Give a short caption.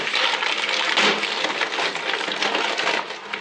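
Thin plastic bags crinkling and rustling as hands open them and pull things out.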